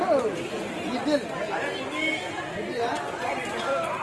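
Indistinct chatter of several people talking over one another, with a few faint clicks.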